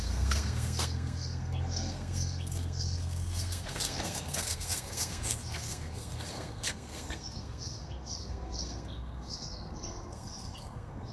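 A small bird chirping over and over, a short high note about twice a second. A low rumble sits under it in the first few seconds and then eases off.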